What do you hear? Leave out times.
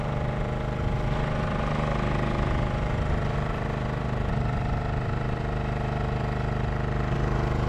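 An engine idles steadily at an even speed throughout.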